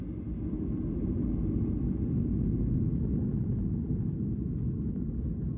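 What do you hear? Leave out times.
Cabin noise of a Boeing 737-800's CFM56-7B turbofan engines at low taxi power, a steady low rumble heard through the fuselage.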